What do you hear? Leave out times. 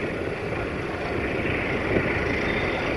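Sulzer diesel engine of a Romanian 060-DA (LDE2100) diesel-electric locomotive running as it hauls a container freight train toward the listener.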